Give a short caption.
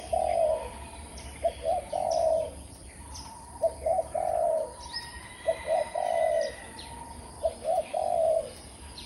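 Spotted dove cooing.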